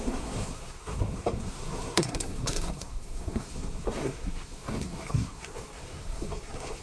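Water sloshing and knocking against a plastic fishing kayak's hull, with irregular thumps and a few sharp clicks of handling on board.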